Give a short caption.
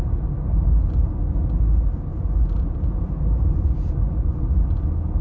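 Steady low rumble of road and engine noise inside a moving car's cabin, with a few faint ticks along the way.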